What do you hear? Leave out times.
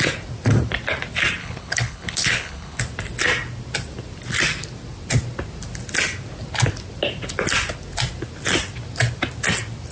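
Slime cubes popping out of a flexible silicone honeycomb mold as they are pressed out cell by cell.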